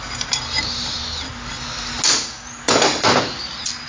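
Metal transmission parts clanking against each other and the steel workbench as clutch plates are pried out of a TH350 clutch drum with a screwdriver. There is a clatter about two seconds in and two loud knocks a little after three seconds.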